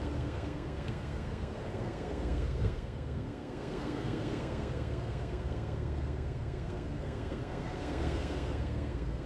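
Wind buffeting the microphone over the steady rush of water along the hull of a sailboat under way.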